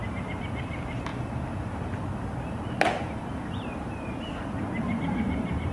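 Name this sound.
heel clicks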